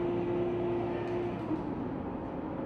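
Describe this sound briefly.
AAV-7A1 amphibious assault vehicle's diesel engine running, with its steel tracks clattering as it pivots on a steel deck. The engine note rises and falls with the throttle.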